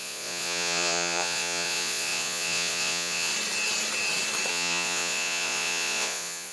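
Electric hand mixer beating cake batter until light, running steadily with a high whine, then switched off and winding down near the end.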